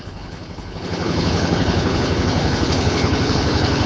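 A boat's engine running with a fast, steady pulse, growing louder about a second in as the boat gets under way across open water.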